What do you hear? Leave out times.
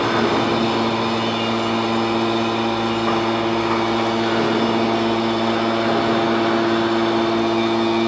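Hydraulic scrap metal baler with a 37 kW electric motor and hydraulic pump running with a steady hum.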